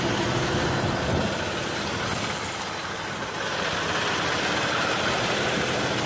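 Peterbilt semi-truck's diesel engine idling steadily, heard close up as a broad rushing drone that grows a little louder about halfway through.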